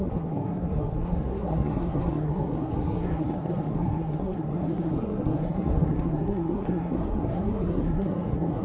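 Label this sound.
bus engine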